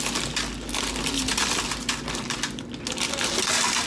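Chip bag crinkling as it is handled, in irregular crackly bursts, loudest near the end.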